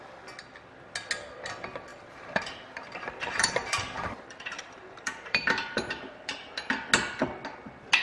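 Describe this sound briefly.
Irregular light metal clinks and clicks of small steel bolts and nuts being handled and set into the steel caliper mount plate on a landing-gear axle.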